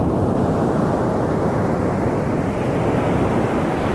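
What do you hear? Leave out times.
Ocean surf: waves breaking and washing up the beach in slow, repeated surges.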